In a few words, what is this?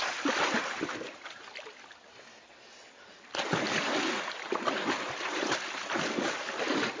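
water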